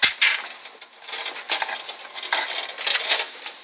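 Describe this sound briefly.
Plastic clicks, taps and rustling of SATA and power cables being handled, routed and plugged in inside a PC case, in irregular clusters with a few short pauses.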